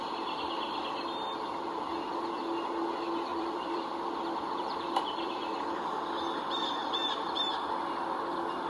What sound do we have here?
Sound effects > Animals
birds chirping in the morning.